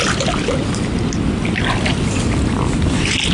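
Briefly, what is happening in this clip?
Shallow seawater sloshing and trickling around wading boots in the surf, with a few short splashy bursts over a steady low rush.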